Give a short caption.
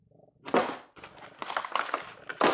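A cardboard model-train box being handled and opened, and a passenger car in a clear plastic bag slid out of it: rustling, scraping cardboard and crinkling plastic.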